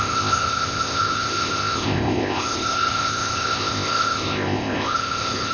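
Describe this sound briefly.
Large-format inkjet printer printing.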